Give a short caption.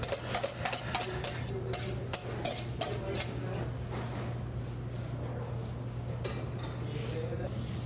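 Rubber spatula scraping and clicking against a stainless steel mixing bowl in quick, irregular strokes as beaten egg whites are folded into a lemon batter, over a steady low hum.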